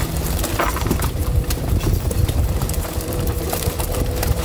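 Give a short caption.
Freshly landed fish tipped from a brailer net and flapping and thrashing in a pile: a dense patter of wet slaps and knocks.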